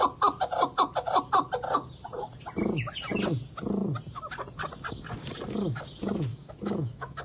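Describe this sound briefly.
Chukar partridge calling.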